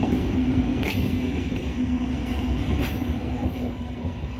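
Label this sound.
freight train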